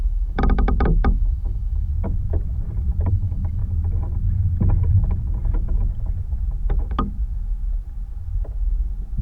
Sudeikių sen., Lithuania, singing tree
contact microphones placed on a branch of "singing" tree in the wind